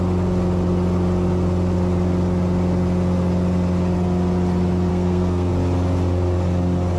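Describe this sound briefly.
Carbon Cub FX-3's piston engine and propeller heard from the cockpit, running at low power.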